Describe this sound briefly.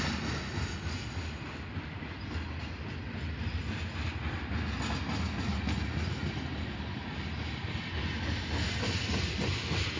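A slow-moving freight train's covered hoppers and centerbeam flatcars rolling past close by: a steady rumble from the wheels on the rails, with many small clicks.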